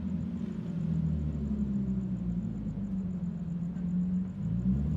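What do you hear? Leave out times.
Turbocharged Nissan 350Z's V6 engine running at low revs as the car rolls slowly up and pulls in.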